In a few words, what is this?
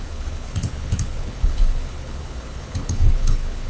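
mouse click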